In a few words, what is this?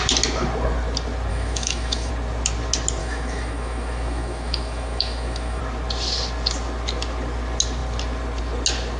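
paper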